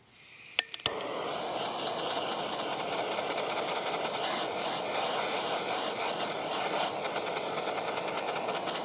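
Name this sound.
propane torch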